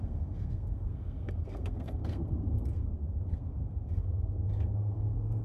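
Keys jangling and clicking on the key ring at a Kenworth semi truck's ignition as the key is handled, over a steady low rumble.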